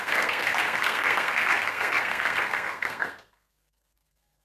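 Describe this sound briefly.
Congregation applauding: a dense patter of many hands clapping that builds and holds.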